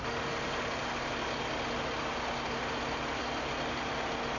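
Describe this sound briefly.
Idling diesel engines of parked fire trucks, a steady rumble.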